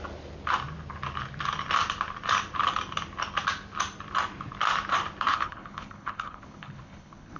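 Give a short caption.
A plastic 3x3 Rubik's cube being turned by hand: runs of quick clicks and clacks as its layers rotate, broken by short pauses between sequences of moves.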